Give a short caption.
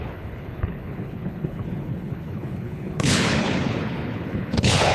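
Aerial firework shells bursting overhead.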